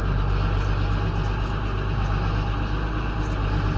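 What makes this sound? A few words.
tractor engine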